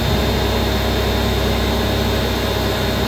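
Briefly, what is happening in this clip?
CNC milling machine's spindle running steadily with its cutter working an aluminium plate: an even mechanical hum with several held tones over a hiss.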